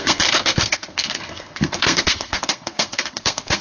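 Airsoft guns firing in rapid bursts of sharp pops and clicks, heaviest about the first second and again a couple of seconds in, then scattered shots.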